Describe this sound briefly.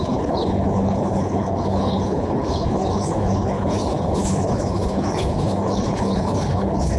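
Small birds chirping in many quick, short notes, over a steady low hum and rumble.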